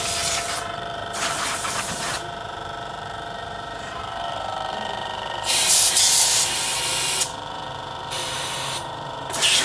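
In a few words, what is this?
spray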